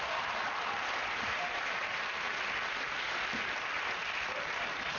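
Studio audience applauding.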